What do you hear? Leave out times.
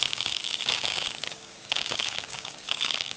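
Vacuum cleaner hose with no attachment sucking up shell fragments, plastic beads and bits of straw from carpet: repeated bursts of crunching, crackling rattle as the debris is pulled through the hose, over the steady suction rush and hum of the vacuum motor.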